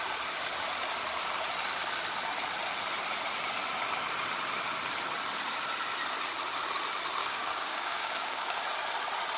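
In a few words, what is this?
jigsaw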